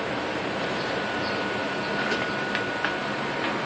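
Steady hiss of quiet room noise, with a few faint clicks in the second half.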